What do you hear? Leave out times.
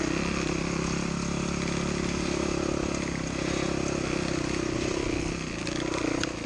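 Dirt bike engine running under way on a trail, its pitch rising and falling as the rider works the throttle.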